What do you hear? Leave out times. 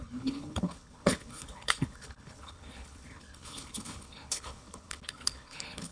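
Scattered clicks and knocks of an angle grinder's housing and gear head being handled and screwed back together.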